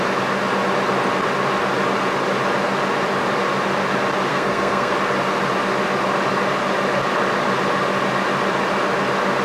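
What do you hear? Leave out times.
Steady hum and hiss of running equipment, even and unchanging throughout.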